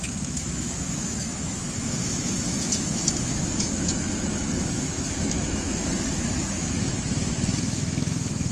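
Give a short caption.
Outdoor ambience.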